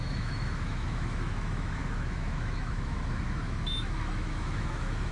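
City road traffic heard from a moving double-decker tour bus: a steady rumble and noise with no letup, with a brief high thin tone near the start and another about four seconds in.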